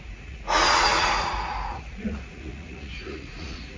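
A man's long breath out while holding a deep forward-bend stretch. It is a soft rush of air that starts about a second in and fades away over a little more than a second, with near silence around it.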